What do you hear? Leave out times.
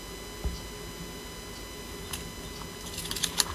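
Small clear plastic parts bags being handled by hand.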